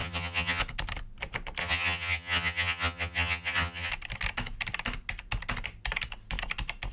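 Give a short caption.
Continuous touch-typing on an Optimus Maximus keyboard with Cherry ML switches: a dense, fast clatter of key presses, broken by a few short pauses.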